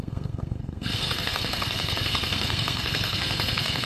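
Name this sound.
airsoft gun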